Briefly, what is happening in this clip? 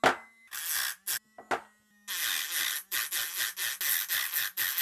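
A mini rotary tool (a small Dremel-type grinder) with a small grinding disc abrades the metal end terminals of Samsung 30Q 18650 lithium-ion cells.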